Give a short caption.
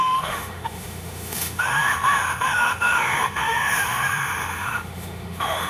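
Recorded baby crying played by the Huggies Dry Pants display doll, the cue that the baby is unhappy until her diaper is changed.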